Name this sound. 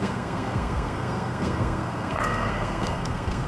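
hand tool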